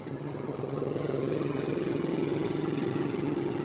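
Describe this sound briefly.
Motorbike passing by.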